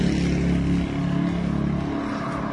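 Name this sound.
vehicle engine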